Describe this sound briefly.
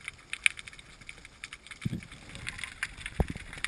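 Underwater water noise picked up through a diving camera.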